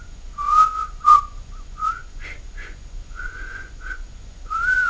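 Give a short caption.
A person whistling a tune in short, quick notes and little slides.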